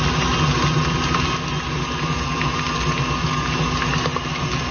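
KitchenAid Classic stand mixer running steadily at medium speed, its flat beater whipping butter in a stainless steel bowl.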